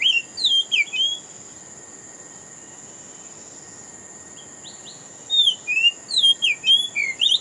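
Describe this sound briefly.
Oriental magpie-robin (kacer) singing.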